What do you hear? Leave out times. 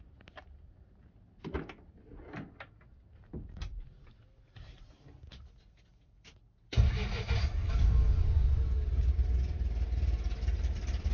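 A few knocks and clicks.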